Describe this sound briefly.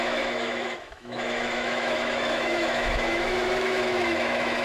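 Longarm quilting machine stitching at a steady speed.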